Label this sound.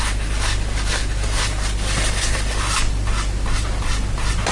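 towel rubbing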